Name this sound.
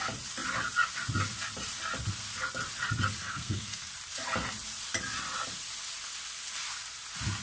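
frying rice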